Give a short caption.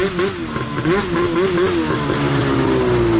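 Snowmobile engine running under throttle, its pitch wobbling rapidly up and down.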